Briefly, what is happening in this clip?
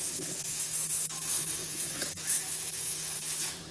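CryoIQ PRO cryo pen with a D3 tip hissing as it sprays freezing gas onto a skin mass.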